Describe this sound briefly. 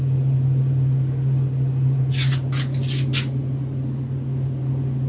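Steady low hum throughout, like a fan or appliance motor in the room.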